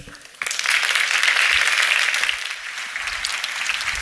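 Audience applauding, starting about half a second in and fading over the last couple of seconds.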